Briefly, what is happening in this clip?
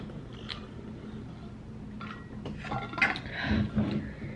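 Light clicks.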